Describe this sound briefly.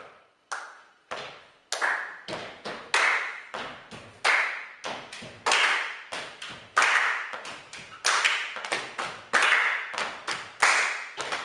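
A group of people performing body percussion: hand claps, slaps and thumps layered in a steady, repeating rhythm.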